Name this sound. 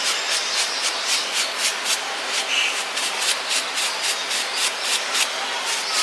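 brush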